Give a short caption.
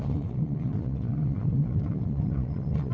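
A moving bus's engine and road rumble, steady, heard from inside the cabin.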